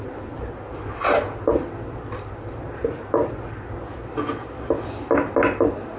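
Serrated knife trimming crusts off bread slices on a wooden chopping board. Short knocks and taps as the blade and bread meet the board, scattered at first, then several in quick succession near the end.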